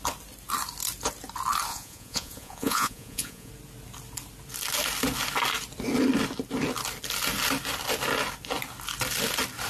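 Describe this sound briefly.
Close-miked eating sounds.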